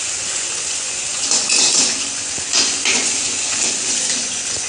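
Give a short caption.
Chakli deep-frying in hot oil: a steady sizzle.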